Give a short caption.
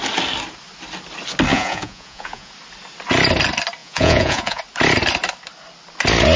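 Husqvarna 257 two-stroke chainsaw pull-started with several tugs on the recoil cord.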